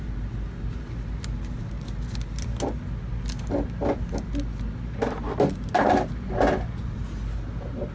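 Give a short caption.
Thin clear plastic packaging being handled.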